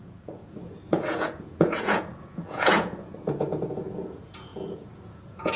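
A steel spoon scrapes and knocks against the inside of an aluminium bowl as it gathers thick kova (milk peda) dough: a series of short, uneven scrapes.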